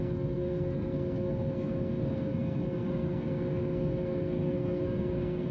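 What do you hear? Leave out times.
Cabin noise of an Airbus A321neo taxiing on the ground: the engines idling as a steady low rumble, with two held humming tones over it.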